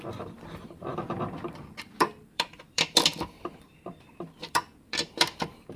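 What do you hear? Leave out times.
Metal clicks and knocks of a long-shafted socket tool working the nuts around the crankshaft on the underside of a Victa mower deck, coming irregularly as the tool is fitted and turned.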